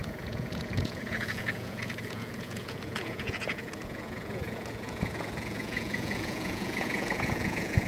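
Vultures squabbling over a carcass, giving rattling, chattering calls several times over a low steady rumble, with knocks and rustling from the scrum.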